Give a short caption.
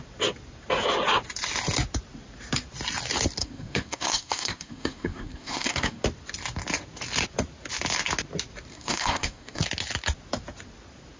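Invisible-ink marker scratching across paper in many short, irregular strokes, mixed with the rustle of stickers being peeled off a sheet and pressed onto the pages.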